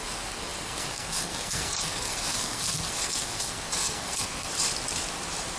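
White-tailed deer stepping through dry leaf litter: faint, irregular crunches and rustles that begin about a second in, over a steady hiss.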